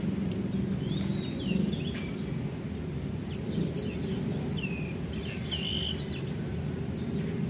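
Steady low background noise with small birds chirping now and then, a handful of short high chirps in the first half and again past the middle. A sharp click at the very start.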